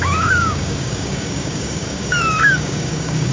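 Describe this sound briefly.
Two-week-old kittens mewing faintly.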